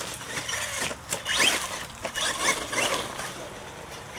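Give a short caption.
Electric R/C monster truck motors whining, rising and falling in pitch as the throttle is worked, over a background of spectators' voices.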